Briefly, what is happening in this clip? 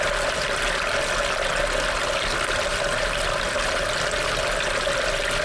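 Steady rain falling, a continuous hiss with many fine drop ticks, picked up by a trail camera's microphone.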